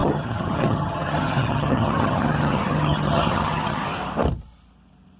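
Steady outdoor rumble with a couple of small clicks from the pickup's door latch early on. Then the GMC Sierra's door shuts with one sharp slam near the end, and the sound drops away to the near silence of the closed cab.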